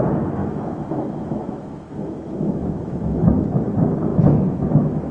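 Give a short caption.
Rolling thunder following a lightning flash.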